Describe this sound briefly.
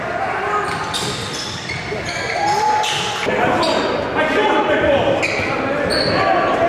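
Basketball being dribbled on a gym floor, with players' voices echoing in a large gym.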